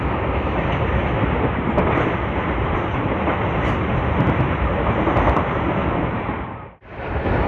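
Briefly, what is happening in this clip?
Train running at speed heard from an open coach door: steady wheel and rail noise with clickety-clack over the joints. A goods train hauled by a WDG4D diesel locomotive rushes past on the adjacent track.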